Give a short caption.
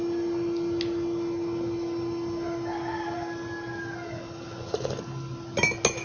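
A metal spoon clinks several times against a ceramic mug and a glass bowl in short clusters, over a steady low hum. A rooster crows a few times in the background.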